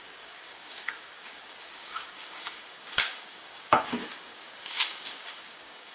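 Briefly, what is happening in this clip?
Handling noise as an old Wolf electric drill and its paper instruction booklets are set down and shifted on a work surface: paper rustling and crinkling, with sharp light knocks and clicks.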